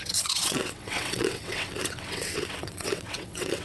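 Several people biting into potato crisps at the same moment and chewing them close to the microphones. A burst of crisp crunches comes at the first bite, then steady chewing crunches about three or four a second.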